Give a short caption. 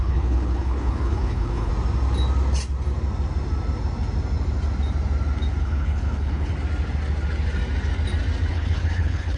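Amtrak GE P42 locomotive's V16 diesel engine idling with a deep, steady rumble as the train rolls past.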